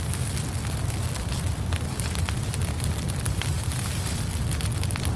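Campfire crackling, with scattered sharp pops over a steady low rumble.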